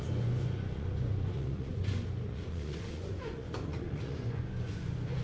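A steady low engine rumble, with a few faint light knocks about one and a half and three and a half seconds in.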